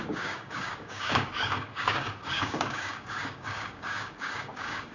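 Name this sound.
robot motor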